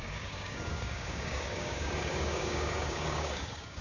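Land Rover Freelander engine working as the SUV crawls over a loose gravel mound, with the tyres grinding on the stones. The engine eases off near the end.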